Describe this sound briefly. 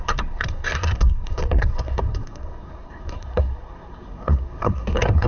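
Small birds pecking at seed and hopping about on a wooden bird table: irregular clusters of sharp clicks and knocks with low thumps, and no calls.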